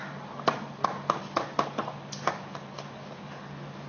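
About eight sharp taps in quick succession, roughly four a second, as a sheet of paper is tapped to knock the loose coloured sand off it, over a steady low hum.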